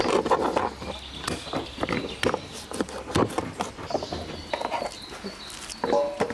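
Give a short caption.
A hatchet chopping through meat and bone on a wooden cutting board, in repeated sharp knocks at an uneven pace. Crickets chirp steadily in the background.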